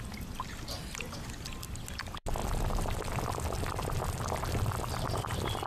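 Black chicken herbal soup boiling in an aluminium pot, with a dense, steady popping of bubbles that sets in suddenly about two and a half seconds in. Before that, a metal ladle stirring the herbs gives a few soft clicks and sloshes.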